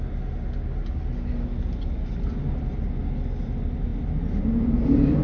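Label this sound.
ship machinery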